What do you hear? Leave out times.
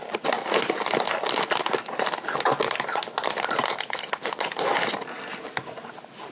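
Close-up crunching and chewing of a crisp Koala's March cocoa biscuit, mixed with crinkling of the plastic snack bag.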